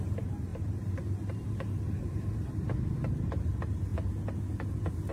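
Street-stall cooking pan flaming over a burner: a steady low hum and hiss, with sharp taps repeating about three times a second.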